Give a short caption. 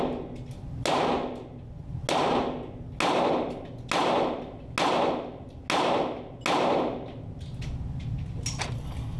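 .22 rimfire Walther GSP target pistols firing ten shots at an uneven pace, heard from beside the targets. Each shot has a short echoing tail.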